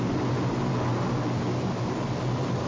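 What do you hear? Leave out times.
Turboprop engines of a ski-equipped C-130 Hercules running steadily in cruise flight: an even, low hum with no change in pitch or level.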